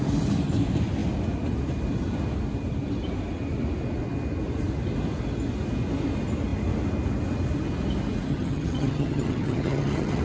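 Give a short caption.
Freight train of autorack cars rolling past close by.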